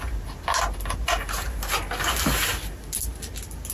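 Small hard-plastic toy parts being handled and fitted into place: a few light clicks, about a second in and again near three seconds, over near silence.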